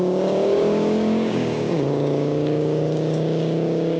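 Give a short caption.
A 1988 Audi 90 Quattro Group A rally car's naturally aspirated 2.3-litre straight-five engine, revved hard along a stage. Its pitch climbs under acceleration and falls away at each gear change or lift, over and over.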